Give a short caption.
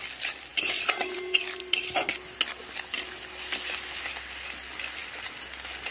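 A spatula stirs and scrapes mustard paste frying in oil in an aluminium kadai, with repeated scraping strokes against the pan over a light sizzle.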